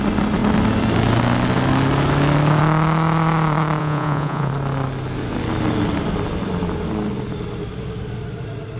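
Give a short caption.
Kawasaki Versys 1000 SE's inline-four engine on the move, its pitch rising and falling several times as the throttle is opened and closed.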